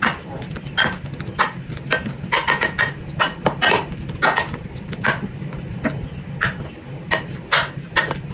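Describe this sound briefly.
A wooden spatula tapping and scraping against a glass bowl, with irregular light clicks, while folding whipped egg whites into egg yolk for a soufflé omelette.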